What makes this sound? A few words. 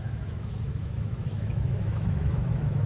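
vehicle engine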